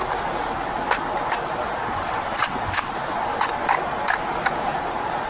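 Handling of a rifle and its sling hardware: about eight sharp clicks, some in quick pairs, over a steady background hiss.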